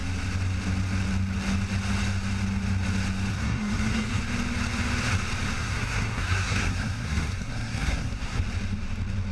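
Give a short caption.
Supercharged 3.8-litre V6 of a 2001 Pontiac Bonneville SSEi launching hard.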